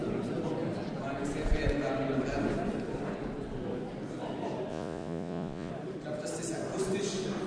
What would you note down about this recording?
Mayor of Nürnberg, Dr. Ulrich Maly @ AEG